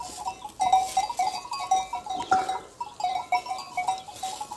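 Small bells on grazing sheep clinking faintly and irregularly, several short ringing notes a second.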